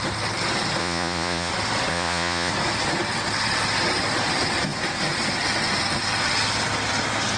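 Caterpillar 12G motor grader's diesel engine running steadily as the machine blades along the dirt road surface.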